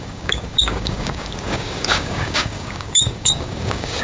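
Marker squeaking on a glass lightboard: four short, high chirps in two pairs, about a third of a second apart within each pair, the second pair near the end as an equals sign is drawn.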